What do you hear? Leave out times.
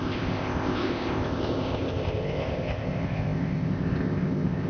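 Anti-tank missile fired from an Apache helicopter: the rocket motor's rushing roar, sweeping in pitch as the missile flies away.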